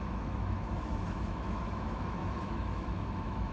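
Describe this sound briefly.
Interior sound of a KVB light-rail tram running between stops: a steady low rumble of wheels on rails and running gear, with a steady high whine throughout.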